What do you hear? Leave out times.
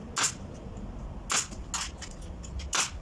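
Pneumatic nail gun firing again and again, each shot a sharp snap, unevenly spaced and sometimes two or three in quick succession, as wooden strips are nailed into the inner frame of a hollow-core door.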